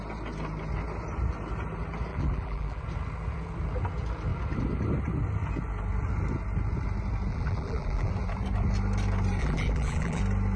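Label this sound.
diesel engine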